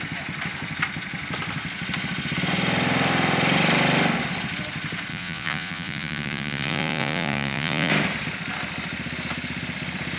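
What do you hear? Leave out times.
Lifan 110cc single-cylinder four-stroke motorcycle engine in a homemade utility buggy, running and revving up in several surges as the buggy drives off.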